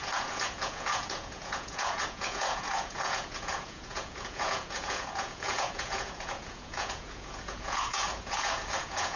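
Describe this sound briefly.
Plastic 3x3 Rubik's cube clicking and clacking as its layers are turned fast in a speedsolve, using only wide double-layer r, u and f turns. The turns come in quick bursts separated by short pauses.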